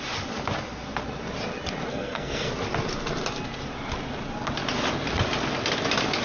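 Scattered light knocks and rubbing from thick leather-gloved hands punching and rolling a big mass of pulled candy on a table, over a steady background whir of electric fans.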